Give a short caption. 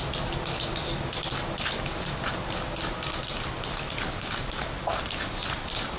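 Small irregular clicks and light rustling of fingers handling a PL259 coax connector and wrapping tape around its tail, over a faint steady background hum.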